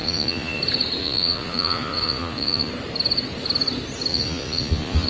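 A cricket chirping steadily, about two short trilled chirps a second. A couple of soft low thumps come near the end.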